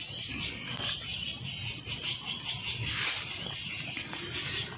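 Field insects chirping in a fast, even pulse several times a second over a steady high insect hiss, with a single faint click about a second in.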